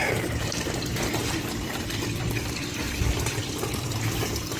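Water from a garden-fountain pump spout pouring into a metal tub and trickling over into a small pond: a steady splashing trickle. A brief louder noise sounds right at the start.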